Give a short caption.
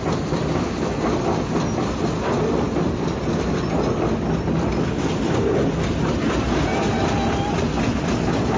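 Rumely 40-140 steam traction engine working under load while pulling a sled, heard from its cab.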